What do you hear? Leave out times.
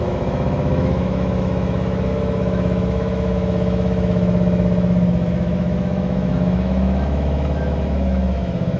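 Heavy diesel semi truck engine idling steadily, with short hisses of released air from the truck's air system.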